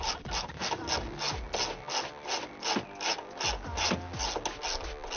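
Ratchet wrench clicking in quick, even back-and-forth strokes, about four or five clicks a second, as it snugs up the 13 mm top-mount nuts holding a coilover at the strut tower.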